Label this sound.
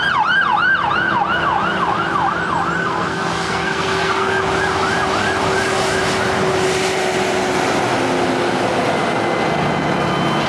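siren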